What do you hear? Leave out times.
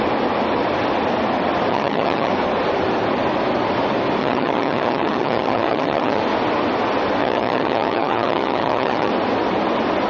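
RS-25 liquid-hydrogen/liquid-oxygen rocket engine, the former Space Shuttle main engine, firing steadily on a static test stand. It makes a continuous, even rushing noise that neither rises nor falls.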